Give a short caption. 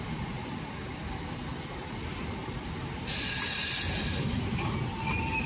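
Freight train of VTG JNA open box wagons running past close by: a steady rumble of wagon wheels on the rails.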